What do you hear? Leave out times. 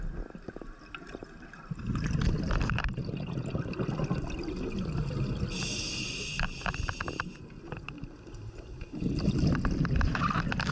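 A scuba diver breathing through a regulator underwater.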